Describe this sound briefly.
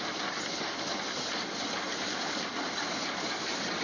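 Bulldozer at work: its diesel engine runs with a steady, slightly wavering high whine.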